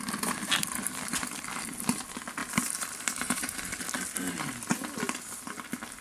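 Crackling and sizzling of sardines roasting in a very hot furnace, with sharp pops every so often.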